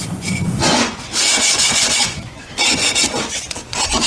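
Fine sandpaper rubbed by hand over the edges of a cedar box: faint, quick back-and-forth scratching strokes in several short bursts with brief pauses between.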